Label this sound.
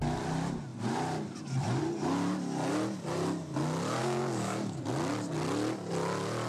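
buggy engine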